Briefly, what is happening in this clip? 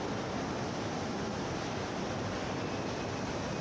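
Molten iron in a ladle reacting with magnesium cored wire fed in by an automatic wire treatment station.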